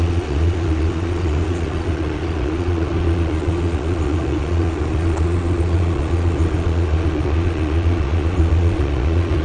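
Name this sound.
engine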